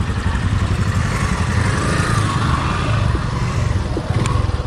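Motorcycle engines running steadily at low speed as a line of bikes rides over a sandy dirt track, heard from on board one of them.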